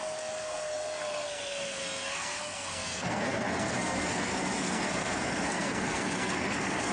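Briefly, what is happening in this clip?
Cordless stick vacuum running over carpet, its motor whine dipping and recovering in pitch as the head is pushed back and forth.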